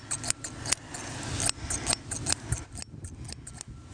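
Thinning scissors snipping through the underside of a horse's mane: a quick, irregular run of small snips for about three seconds, which then stops.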